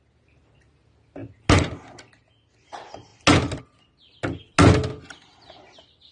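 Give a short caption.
Sharp metallic clicks and taps of a screwdriver and pliers working a retaining clip onto the Bendix drive shaft of a Paris-Rhône starter motor.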